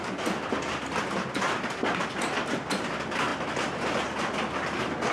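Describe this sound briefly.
Steady rain hitting the garage roof overhead, an even hiss full of many small sharp ticks.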